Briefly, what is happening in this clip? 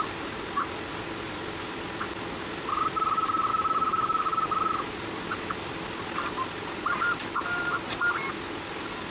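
Original Prusa XL 3D printer at work: its stepper motors sing in short stretches of steady high-pitched tone that start and stop abruptly as the print head moves, over a steady fan hum, with a few sharp clicks.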